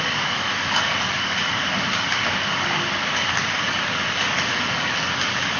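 Steady hiss of an open microphone with a faint high-pitched whine running through it, and light, irregular ticks of a stylus tapping on a writing tablet.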